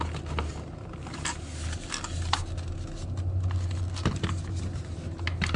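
Light clicks and rustling of hands handling the opened plastic case of a handheld radio transmitter, over a low steady hum.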